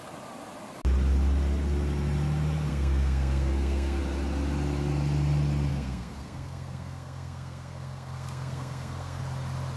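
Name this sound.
vehicle engine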